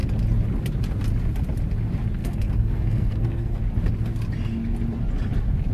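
Cadillac Escalade heard from inside its cabin, driving slowly over a gravel track: steady low engine and tyre rumble with frequent sharp clicks and ticks.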